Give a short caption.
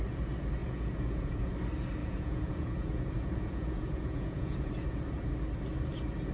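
Steady low rumble of a moving car heard inside the cabin, with a few faint light clicks.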